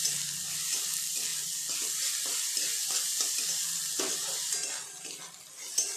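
Chopped onion, capsicum and chillies sizzling on high heat in a metal wok while a metal spatula scrapes and turns them in repeated strokes. The sizzle drops away about four and a half seconds in, and a single sharp knock of the spatula on the pan follows.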